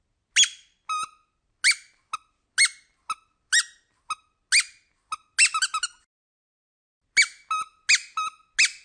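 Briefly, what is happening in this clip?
Rubber squeaky dog toy squeezed over and over.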